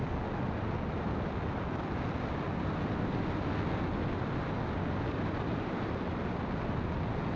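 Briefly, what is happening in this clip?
Wind rushing over a microphone on the outside of a moving Toyota MR2 mk2.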